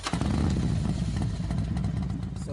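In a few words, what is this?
engine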